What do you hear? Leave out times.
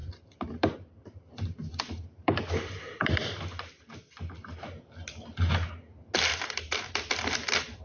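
Irregular clicking, tapping and rattling of small plastic and metal parts as a blind's aluminium head rail is assembled by hand, with a screwdriver worked into the rail.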